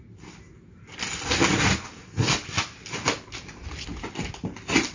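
Cardboard shipping box being opened by hand: a loud scraping rustle of cardboard flaps and packing tape about a second in, then several short crinkles and knocks of cardboard and plastic being handled.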